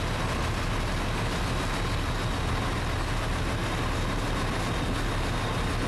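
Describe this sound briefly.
A ship's engine runs steadily under way, a low pulsing rumble under a broad rush of wind and water noise.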